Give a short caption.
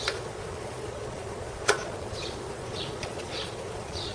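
Scattered metal clicks and knocks from hand-adjusting a bench lathe's quick-change tool post and chuck.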